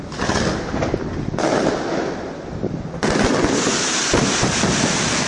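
Fireworks display: aerial shells launching and bursting in a run of sharp bangs over a continuous crackle. About halfway through it jumps suddenly to a louder, denser barrage.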